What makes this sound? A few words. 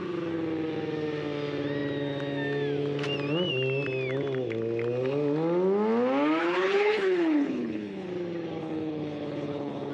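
motorcycle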